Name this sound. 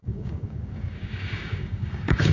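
football kick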